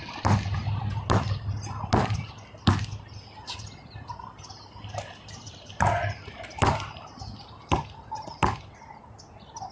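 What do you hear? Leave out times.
Basketball bouncing on a hard outdoor court.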